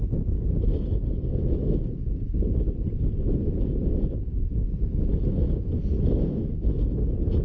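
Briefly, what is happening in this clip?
Wind buffeting the camera's microphone: a steady low rumble.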